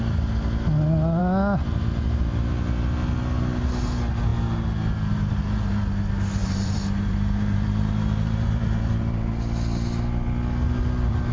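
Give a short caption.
KTM 390 Duke's single-cylinder engine running under way, its pitch rising and falling with the throttle through the bends.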